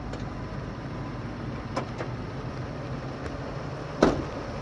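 Ford F-250 Super Duty pickup's engine idling steadily, with a couple of light clicks about two seconds in and one sharp knock near the end.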